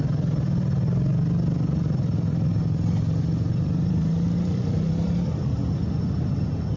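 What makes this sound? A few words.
engine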